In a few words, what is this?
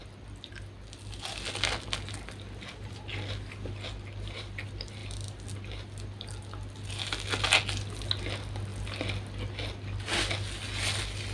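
chewing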